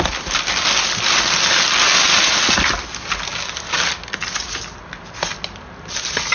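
Plastic packaging crinkling and rustling as a parcel is unpacked by hand, loudest in the middle, with a few light knocks of items being set down.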